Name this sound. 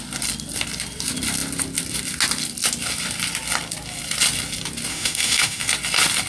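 plastic packaging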